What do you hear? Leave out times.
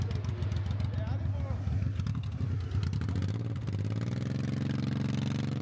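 Motorcycle engines at a drag-race start line.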